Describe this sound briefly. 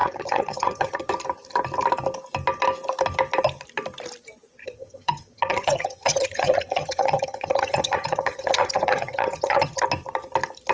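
Long wooden spoon stirring lemon juice in a glass pitcher, rattling quickly against the glass with liquid swishing. The stirring stops briefly a few times.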